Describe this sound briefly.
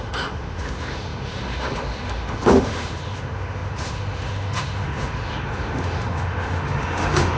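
Knocks and clanks from the doors, panels and a folding stainless-steel table of a food truck being opened and set up.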